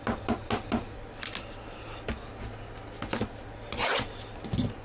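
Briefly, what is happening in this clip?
A silver foil trading-card pack being torn open and crinkled, in several spells of crackling tearing, as the cards are pulled out.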